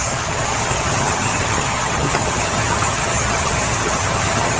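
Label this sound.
stream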